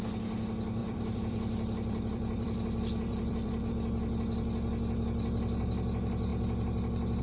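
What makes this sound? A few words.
bus engine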